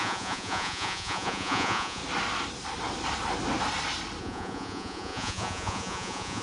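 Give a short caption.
High-pressure washer wand spraying a steady jet of water onto a car's wheel and lower body panels, rinsing off the wash foam.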